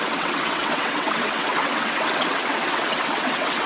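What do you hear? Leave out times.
A stream near the river's source, its water flowing steadily.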